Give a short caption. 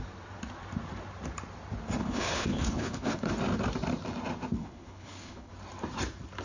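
Packing tape on a cardboard shipping box being slit with the blade of a pair of scissors and pulled away, with scattered taps, scraping and rustling of the cardboard.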